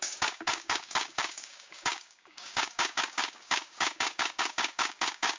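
Airsoft gun firing rapid single shots, about four or five a second: a run of about seven, a short pause, then about sixteen more.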